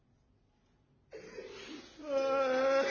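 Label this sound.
voice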